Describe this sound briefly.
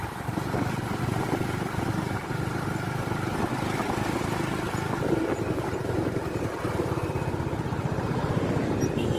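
Motorcycle on the move: engine running under a steady wash of wind and road noise.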